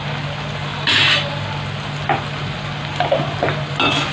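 Chopped tomatoes frying in oil in a steel kadai, with a steel spatula scraping and tapping against the pan. There is one louder scrape about a second in, a few sharp clicks later, and a steady low hum underneath.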